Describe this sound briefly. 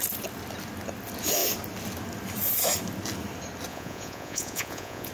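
A child slurping instant noodles into her mouth.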